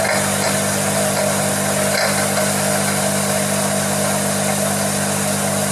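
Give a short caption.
Smeg DWAU157XT dishwasher running: a steady motor hum under a hiss of spraying water.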